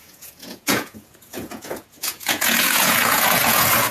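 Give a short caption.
Old layered wallpaper being peeled and torn away from plaster by hand. It comes in three stretches of tearing paper.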